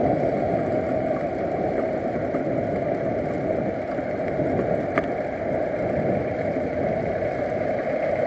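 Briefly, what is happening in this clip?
Steady rushing noise of riding a bicycle along a city street: wind and road rumble picked up by a bike-mounted action camera, with a few light clicks.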